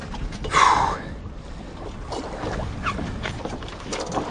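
Steady wind and water noise around a small fishing boat, with scattered light clicks and knocks and a brief louder sound about a second in.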